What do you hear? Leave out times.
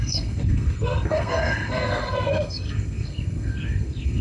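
Chick peeping from inside a pipped egg: many short, high cheeps falling in pitch.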